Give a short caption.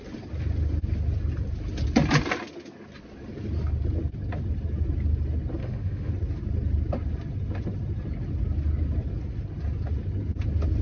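Small fishing boat's engine running as it motors between strings of lobster pots: a steady low rumble that dips briefly a few times, with a few knocks.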